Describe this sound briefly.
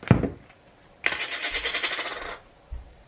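Metal spoons and kitchenware clinking. There is a single knock.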